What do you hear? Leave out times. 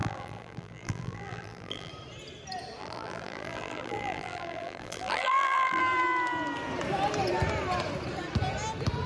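A basketball bouncing on a hardwood gym floor as players dribble up the court, with voices of players and spectators echoing in the gym.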